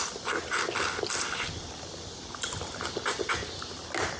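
Close-up eating sounds of crawfish: shells crackling as they are peeled by hand, with wet mouth smacks. There is a dense run of crackles and smacks in the first second and a half, then scattered small clicks and one sharp click about four seconds in.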